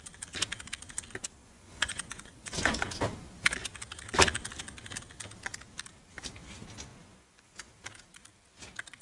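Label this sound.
keyboard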